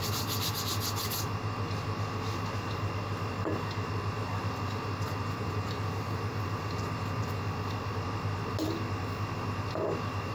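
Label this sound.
paintbrush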